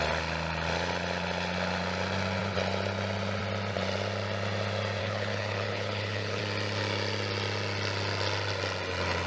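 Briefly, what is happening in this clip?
Farm tractor's diesel engine working under load pulling a loaded trailer.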